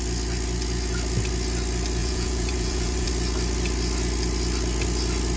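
Vevor electric milking machine's vacuum pump running steadily with a low hum, with one light knock about one and a half seconds in.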